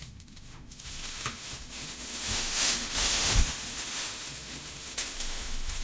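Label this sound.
paper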